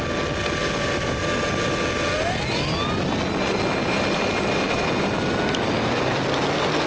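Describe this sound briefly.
Electric motor and propeller of a radio-controlled model plane, heard up close from a camera mounted on it, over a rush of air.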